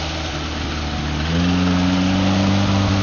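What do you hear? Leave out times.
Off-road 4x4's engine working through deep muddy water, revs rising and falling and growing gradually louder as it approaches.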